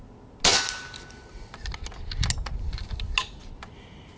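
A single shot from an unregulated .22 calibre pre-charged pneumatic air rifle: one sharp crack just over half a second in, with a short ring-off. It is followed by a string of small mechanical clicks and one sharper click a little over three seconds in, as the action is worked.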